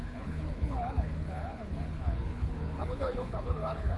Bali Dist., New Taipei City, Taiwan - Under the bridge
Under the bridge, singing
Sony PCM D50